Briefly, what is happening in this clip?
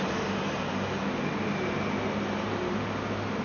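Steady road traffic noise.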